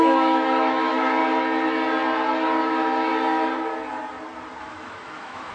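A train horn sounding one long blast of several tones at once, starting abruptly and fading out about four seconds in.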